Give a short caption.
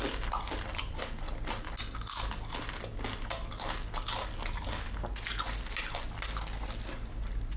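Close-miked eating sounds: chewing and crunching mouthfuls of curd rice with fried vegetable sides, eaten by hand, with many sharp wet clicks of mouth and food.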